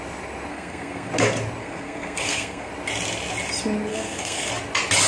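Cotton fabric rustling in short bursts as it is smoothed and shifted by hand at a sewing machine, over a steady low hum. A sharp knock comes about a second in.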